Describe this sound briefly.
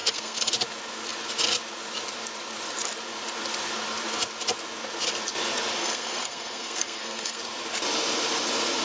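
Japanese hand chisel paring softwood by hand, a string of short scraping, slicing cuts as shavings break away, over a steady background hum.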